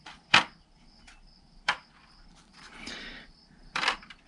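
Small metal diesel-injector parts being set down into a tray of diesel fuel: a few sharp clicks and taps at uneven intervals, with a short rustle of handling about three seconds in.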